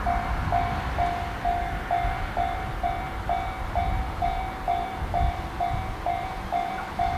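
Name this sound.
level crossing bell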